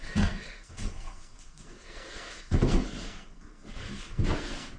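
Pipe and fittings being handled on a plywood floor: rustling and several soft knocks, the loudest about three seconds in.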